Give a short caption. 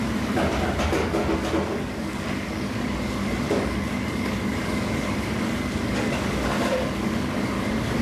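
Steady mechanical background drone with a constant low hum, with a few short light clicks and taps from food being handled on the counter.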